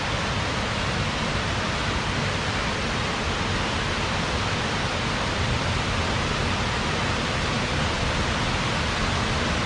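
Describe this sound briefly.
Steady rushing of a waterfall, growing gradually louder.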